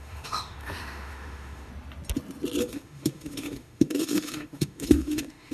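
A metal spoon scraping and clinking against a hollowed watermelon rind as thick, wet homemade slime is scooped out and slops into a plastic bowl. It starts softly, then from about two seconds in becomes a quick run of sharp clinks and wet squelches.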